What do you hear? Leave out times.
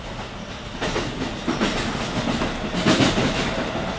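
Shin-Keisei 8900 series electric train accelerating, heard from inside the car.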